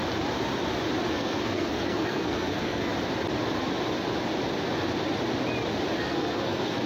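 Steady beach ambience: a continuous wash of surf mixed with the indistinct chatter of a crowd of beachgoers, with no distinct event standing out.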